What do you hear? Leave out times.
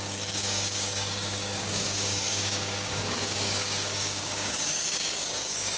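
Automatic syringe assembly machine running: its rotary star-wheel turrets turning with a steady mechanical whir, a regular repeating clatter and a hiss of pneumatic air.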